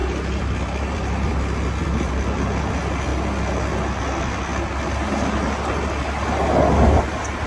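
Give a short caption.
Motor scooter riding along a road: steady low engine hum under wind and road noise.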